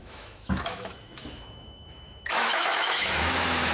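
Ford Edge V6 started up: it fires suddenly about two and a half seconds in and settles into a steady idle, a test start after a new spark plug and ignition coil have been fitted to one cylinder. A single thump comes first, under a second in.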